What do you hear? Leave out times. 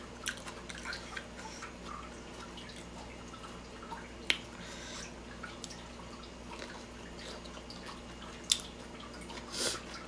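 Close-up wet chewing of a spicy mango, cucumber, tomato and salmon salad, with a few scattered sharp clicks of a metal spoon against a ceramic bowl. A steady low hum runs underneath.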